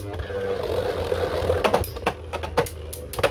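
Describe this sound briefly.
Two Beyblade Burst spinning tops whir as they travel across a plastic stadium floor. They strike each other several times.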